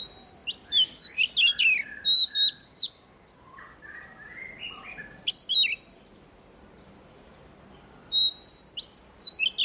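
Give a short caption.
Oriental magpie-robin singing.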